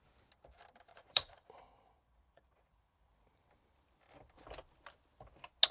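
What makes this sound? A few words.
car dashboard trim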